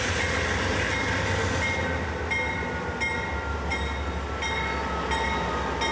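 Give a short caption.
Norfolk Southern diesel locomotives hauling a loaded auto-rack train pass close by, with a steady, heavy engine rumble over rolling wheel noise on the rails.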